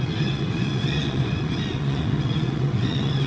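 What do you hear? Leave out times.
Outdoor background: a steady low rumble, like distant road traffic, with many short high chirps scattered throughout.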